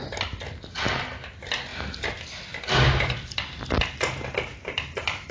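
Two kittens eating cooked rice from a steel plate: irregular small clicks and smacks of chewing and of mouths against the metal plate, with one sharp tap about four seconds in.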